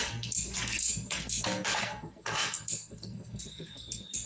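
Flat metal spatula scraping and clinking against a kadai while a thin curry is stirred. The strokes come thick and fast for about three seconds, then ease to a few lighter touches.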